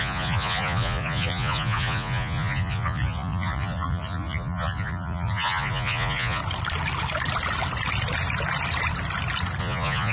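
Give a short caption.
Water splashing and trickling at the surface of a tilapia pond, with many small pops and a few louder splashes, over a steady low hum.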